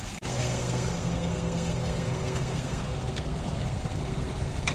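Steady low mechanical hum with a few steady tones in it, starting after a brief dropout about half a second in, with a couple of faint ticks later on.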